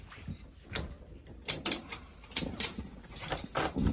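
A handful of irregular sharp clicks and knocks from the door and metal fittings of a Thetford built-in gas oven being handled.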